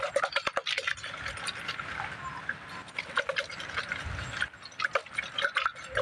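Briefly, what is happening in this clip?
A plastic soft-drink bottle trap being handled and loaded with wet flour bait, the bait sloshing and pouring into the bottle amid many sharp clicks and crackles of the plastic.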